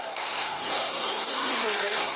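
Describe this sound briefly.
Several 1/5-scale 4WD RC trucks' small two-stroke petrol engines racing, with overlapping buzzing engine notes that rise and fall in pitch as they rev up and ease off.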